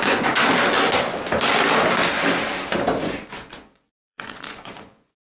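Paper grocery bag rustling and crinkling as a hand rummages through it and lifts an item out, loudest about two seconds in, then fading to a few faint rustles.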